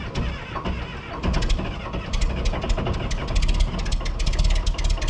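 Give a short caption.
Case 830 tractor engine starting cold.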